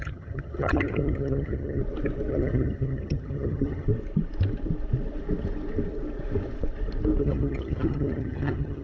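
Water heard through an action camera held underwater by a swimmer: a short splash as it goes under at the start, then a steady low rush of water movement with scattered soft knocks.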